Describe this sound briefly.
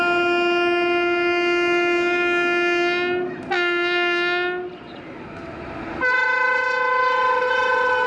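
WAP-5 electric locomotive's dual-tone horn sounding a series of blasts that switch between a lower and a higher tone.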